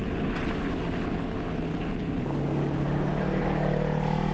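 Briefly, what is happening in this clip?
Wind rushing over the microphone and the rumble of tyres on a dirt descent.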